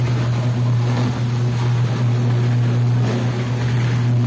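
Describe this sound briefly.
Electrical fault arc burning at a power substation: a loud, steady low buzzing hum with overtones, over a continuous hiss.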